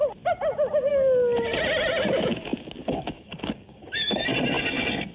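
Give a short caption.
Horse whinnying: a long quavering whinny falling in pitch, a few sharp knocks.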